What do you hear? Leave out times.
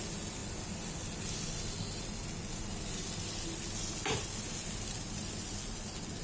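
A metal spatula and fork clink a few times as a waffle is lifted off the electric waffle maker.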